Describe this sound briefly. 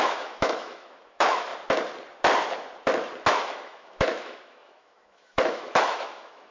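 A 120-shot consumer firework barrage firing.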